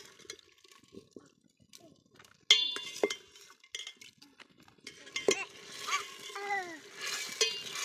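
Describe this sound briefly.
A metal ladle stirring meat and masala in an aluminium cooking pot, with irregular clinks and scrapes against the pot's sides over the low sizzle of the simmering curry.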